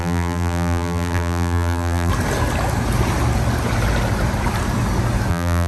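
Steady rushing noise of water and wind, strongest at the low end, with no distinct events.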